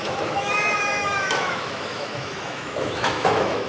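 Motors of radio-controlled touring cars racing round a track: a high whine that falls slightly in pitch as a car passes, about half a second to one and a half seconds in, with fainter whines from other cars after it.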